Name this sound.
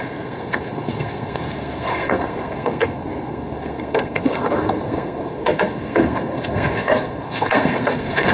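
screwdriver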